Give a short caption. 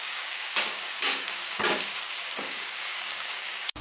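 Panko-breaded salmon shallow-frying in oil in a frying pan: a steady sizzle with scattered sharp pops and crackles.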